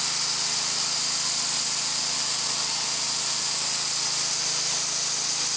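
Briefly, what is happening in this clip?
Gasoline engine of a portable band sawmill running steadily under load while the band blade cuts through a log, with a hiss over the engine note.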